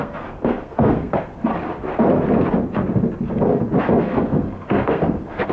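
A run of irregular thumps and knocks, a dozen or so of uneven loudness, coming close together.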